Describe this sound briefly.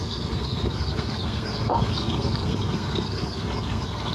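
Chicks peeping nonstop in a stream of high-pitched cheeps, while the mother hen gives short, sharp clucks as she scratches for food among them.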